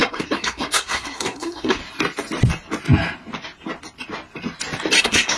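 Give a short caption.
Close-up wet chewing and lip-smacking of a man eating roast sheep-head meat dipped in chili sauce: a dense run of irregular clicks and smacks.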